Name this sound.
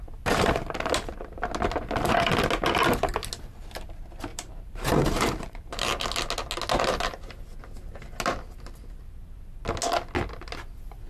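plastic packaging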